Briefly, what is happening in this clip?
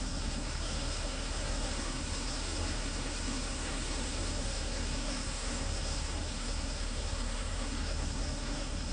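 An octocopter's eight iFlight brushless motors spinning 9-inch counter-rotating props in flight, giving a steady low hum of several tones.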